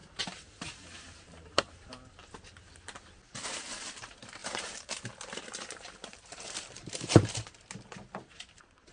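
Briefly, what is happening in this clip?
Plastic food packets crinkling and tearing as instant noodle packets are ripped open and emptied into a pan, in long crackly stretches broken by small clicks and taps.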